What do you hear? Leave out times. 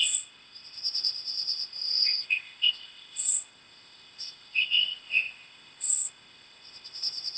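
Birdsong: several small birds chirping.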